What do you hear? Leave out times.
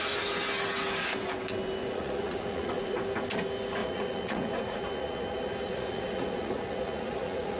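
HP large-format plotter printing on roll paper.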